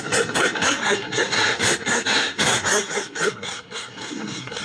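A man imitating sobbing: quick, ragged gasping breaths, about five a second, dying away near the end.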